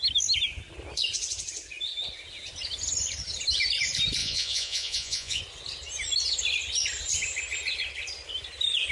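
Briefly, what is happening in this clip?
Songbirds chirping and singing in a dense, overlapping chorus of short high calls and trills.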